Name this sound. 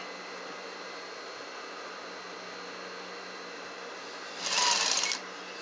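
sewing machine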